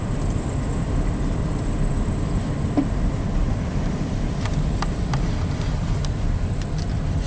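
A car driving slowly, with a steady low rumble of engine and tyres and a few faint ticks.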